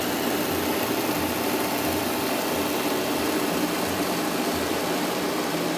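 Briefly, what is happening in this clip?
Lux Tools bench grinder's electric motor running steadily, driving the sanding belt of a homemade belt sander over its roller with an even hiss. The belt runs free, without load.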